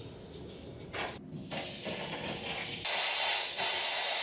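Handheld plasma cutter cutting a strip off steel plate: a loud steady hiss that starts about three seconds in and stops abruptly near the end, after a few quieter scraping noises.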